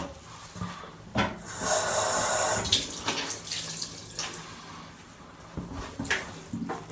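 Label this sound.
water tap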